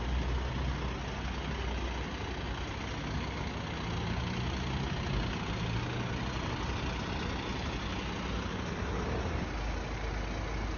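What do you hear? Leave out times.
Fire engine's diesel engine idling with a low steady hum, amid street traffic noise.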